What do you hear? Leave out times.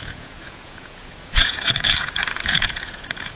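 Sporadic sharp clicks and short spells of crackling, picked up underwater by a submerged camera beside a fishing rig.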